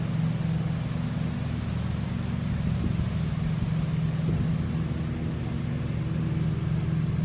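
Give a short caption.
A steady low engine-like hum with a hiss over it, holding level throughout.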